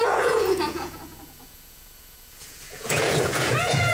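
Two short vocal cries, quieter than the speech around them: one falling in pitch just after the start, then a longer, wavering one from about three seconds in.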